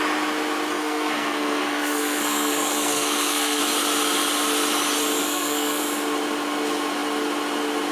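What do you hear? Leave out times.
JCUT-1330H CNC wood router running, its spindle giving a steady whine over constant machine noise.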